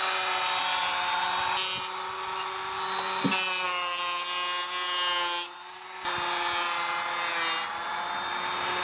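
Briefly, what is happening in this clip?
Electric hand planer running at steady speed as it shaves the bottom edge of a timber skirting board, scribing it to fit the floor. The motor gives a steady whine.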